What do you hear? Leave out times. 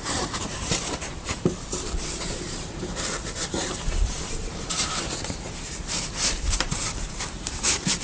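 A sewn-bound paper notebook being bent and slid into its cover by hand: paper and cover rustling and scraping, with many small taps and clicks.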